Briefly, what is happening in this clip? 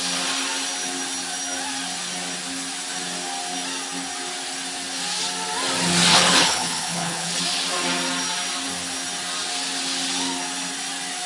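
Blade mCP X brushless micro collective-pitch RC helicopter in flight.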